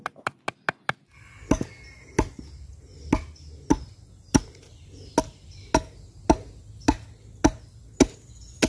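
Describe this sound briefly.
Short-handled curved adze chopping into the hollow of a log, carving out a wooden mortar: a series of sharp chops into wood.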